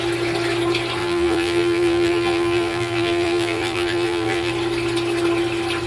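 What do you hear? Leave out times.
A 3/4-horsepower submersible sump pump running with a faint, steady hum, slowed because it is air-locked by air bubbles trapped under it. Water pours into the sump pit and splashes.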